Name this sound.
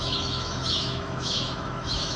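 bird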